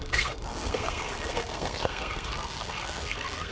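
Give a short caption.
Wind rumbling on the microphone.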